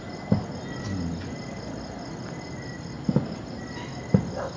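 Distant aerial firework shells going off: three short bangs, about half a second in, a little after three seconds and near the end. Crickets chirp steadily behind them.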